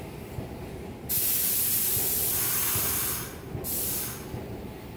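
Standing New York City Subway R62A train letting out compressed air: a loud hiss about a second in that lasts two seconds, then a second short hiss, over the low rumble of the train at the platform.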